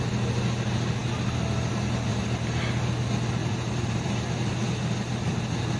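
Steady low machine hum with a constant hiss over it, unchanging throughout.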